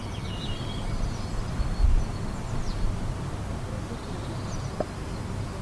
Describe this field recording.
shot from the window of my stay at a barren hostel, interpolating machine sounds & birds calls going wild in the afternoon.